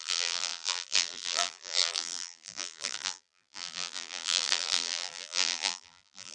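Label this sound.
balloon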